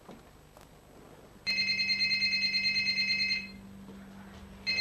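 Telephone ringing twice with a fast trilling ring. Each ring lasts about two seconds, with a pause of just over a second between them; the first starts about one and a half seconds in.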